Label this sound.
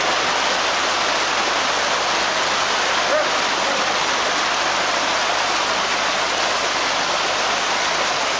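stream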